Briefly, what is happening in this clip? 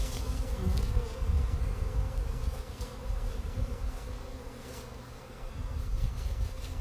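A swarm of honey bees buzzing thickly around the microphone: a steady hum with individual bees flying past.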